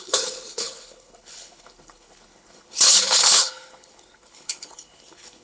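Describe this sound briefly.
Steel cookware clattering: a steel plate used as a lid and a metal ladle knocking against a steel kadai of simmering curry.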